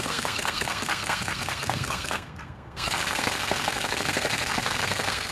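Echo 1 Platinum M4 airsoft electric gun (AEG) firing two full-auto bursts of rapid clicks, each about two and a half seconds long, with a short pause between them.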